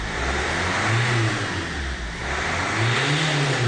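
Land Rover Freelander TD4's 2.0-litre four-cylinder common-rail diesel engine being revved from idle in short blips, each rising and falling back within about a second: twice, with a third starting at the very end. It revs freely, running well on its newly fitted second-hand high-pressure fuel pump.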